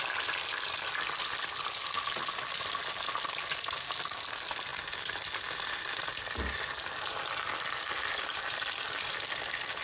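Eggs sizzling in oil in a small cast-iron skillet over a gas flame, a steady hiss thick with small rapid pops. About six and a half seconds in there is a single soft, low thump.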